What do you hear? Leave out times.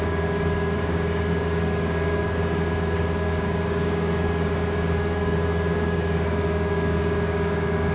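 Compact excavator's diesel engine running steadily while the operator inches the bucket and thumb forward.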